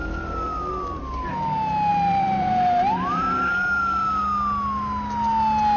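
Emergency vehicle siren wailing: twice it rises quickly in pitch, then falls slowly over about three seconds, growing louder, with a low steady hum beneath.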